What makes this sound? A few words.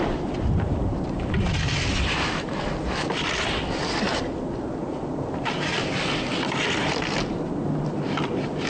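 jet engine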